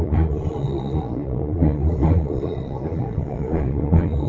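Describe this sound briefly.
Indian Railways passenger train running on, heard from an open coach door: a steady rumble of wheels on track with clicks as they cross rail joints and points.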